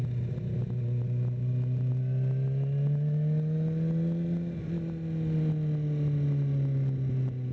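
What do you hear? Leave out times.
Kawasaki Ninja ZX-6R inline-four engine running while the bike is ridden.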